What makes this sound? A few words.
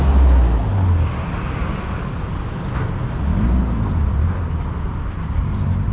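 traffic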